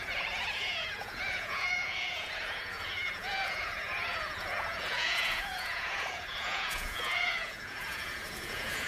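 A flock of little corellas calling, many short cries overlapping without a break.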